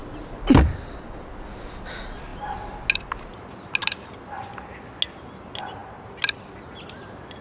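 One loud, sharp knock about half a second in, followed by several light clicks and taps spaced irregularly over the next few seconds.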